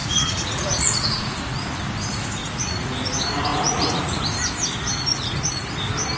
Chill with some birdsong, or use it in a video?